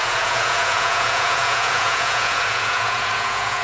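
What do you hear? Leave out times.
The 355 cubic-inch V8 crate engine of a 1969 GMC 1500 pickup, idling just after being started.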